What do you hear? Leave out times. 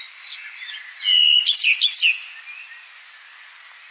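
A songbird singing short phrases of quick, high warbled notes.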